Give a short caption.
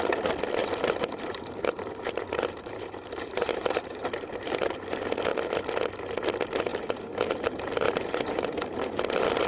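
Mountain bike ridden fast over a rough dirt single track, recorded on the bike or rider.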